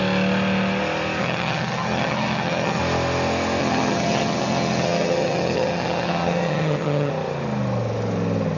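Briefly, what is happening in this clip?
1977 Ford F-350 pickup's engine running at high revs under full load, dragging a weight-transfer sled over dirt.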